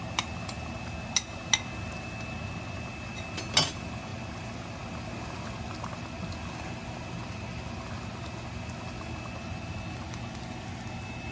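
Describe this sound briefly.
Chicken in poppy-seed gravy simmering in a non-stick pot, bubbling steadily as the sauce reduces.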